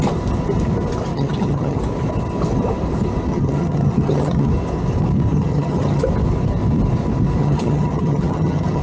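A boat engine idling with a steady low rumble, with a few faint ticks over it.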